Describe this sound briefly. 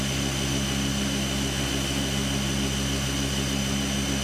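Fadal CNC vertical mill's spindle running an end mill through an aluminum footpeg under flood coolant: a steady machine drone with a high, constant spindle whine and the hiss of coolant spraying.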